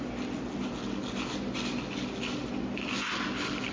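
Small radish seeds sprinkled by hand onto a tray of moist soil, a faint scattered patter of light ticks and rustles, with a brief louder hiss about three seconds in.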